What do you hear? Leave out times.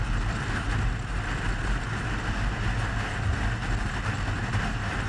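A car driving steadily: a constant low engine and road rumble with a broad rush of noise over it, unchanging throughout.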